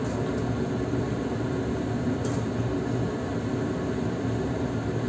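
Water spinach stir-frying in a wok: a steady hiss as the greens are tossed with a spatula, with a few light clicks of the spatula against the pan.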